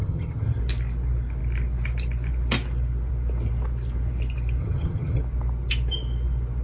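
A person chewing food with soft wet mouth clicks, over a steady low hum. There is a sharp click about two and a half seconds in and another near the end.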